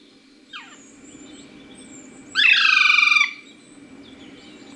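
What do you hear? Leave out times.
Parakeet calls.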